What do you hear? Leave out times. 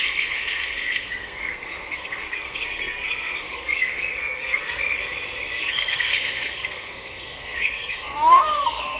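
Birdsong: many birds chirping and calling.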